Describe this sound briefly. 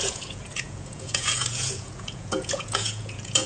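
Metal ladle stirring a watery chicken curry inside a steel pressure cooker, scraping and clinking irregularly against the pot's sides and bottom. A steady low hum runs underneath.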